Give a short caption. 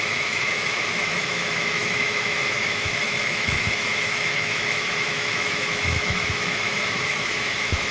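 Steady whirring hum and hiss of a ventilation fan running in a paint shop, with a constant high whine over it. A few faint soft thumps come and go.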